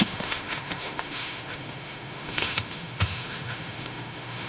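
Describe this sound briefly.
A 14 cm square of origami paper being handled and folded by hand.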